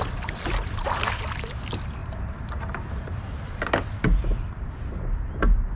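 Plastic fish-measuring board handled and stowed on a fishing kayak: rustling and scattered hollow knocks against the hull, with a few sharper knocks in the second half.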